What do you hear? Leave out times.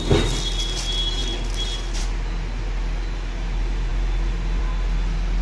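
A steady low mechanical hum.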